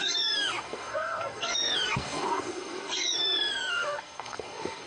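High-pitched kitten mews: about five short, arching calls, with a longer one a little after three seconds that falls in pitch.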